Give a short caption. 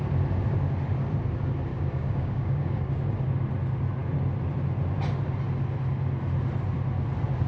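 Inside the cabin of a NABI 416.15 transit bus: its Cummins ISL9 inline-six diesel and ZF Ecolife six-speed automatic are running.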